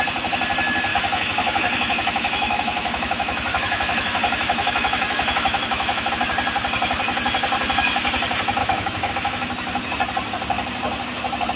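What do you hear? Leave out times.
Homemade sawmill bandsaw ripping a teak board lengthwise, belt-driven by a stationary engine that runs steadily under load with a rapid knocking beat.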